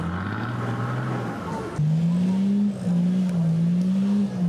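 Off-road 4x4 engines working hard on a climb. First a Suzuki Samurai's engine rises and falls in revs. About one and a half seconds in, a louder engine is held at high revs in three long pulls with short drops between them, its pitch wavering slightly.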